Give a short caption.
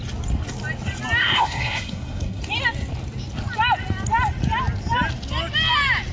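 A horse galloping on arena dirt during a barrel race run, with repeated short, high-pitched yells of encouragement over the hoofbeats.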